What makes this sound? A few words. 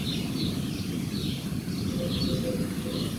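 bird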